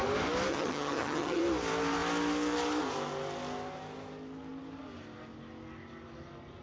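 Manual-transmission drag race car running down the strip at full throttle. The engine pitch climbs and drops sharply at each gear change, several times, and the sound fades as the car pulls away.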